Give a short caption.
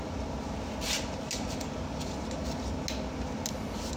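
Scattered light metallic clinks and clicks of ratchet sockets and hand tools being handled.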